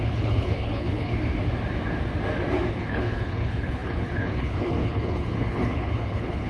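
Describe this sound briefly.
Tokyo Metro Namboku Line subway train running through a tunnel, heard from inside the car.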